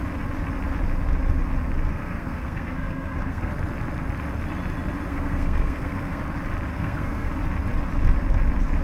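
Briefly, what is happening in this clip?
Steady low rumble and hiss of a bicycle ride: wind buffeting the microphone and tyres rolling over stone paving slabs.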